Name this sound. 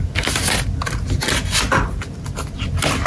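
paper money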